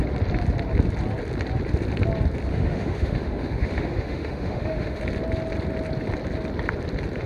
Black Rock City, Nevada, USA - Temple of Direction Burn
Perspective inside the safety perimeter at the extremely hot burning of the Temple of Direction at the culmination of the Burning Man event 2019. Recorded in ambisonic B Format on a Twirling 720 Lite mic and Samsung S9 android smartphone, downmixed into binaural
31 August 2019, 20:04